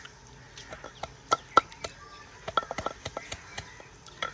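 Ginger and garlic being pounded with a pestle in a mortar: light, irregular knocks that come closer together past the middle.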